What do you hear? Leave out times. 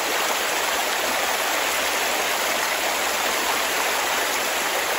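Steady flowing-water ambience, like a gentle stream: an even rush with no breaks or changes.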